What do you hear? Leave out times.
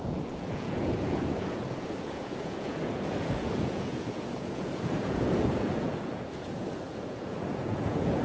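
Ocean surf.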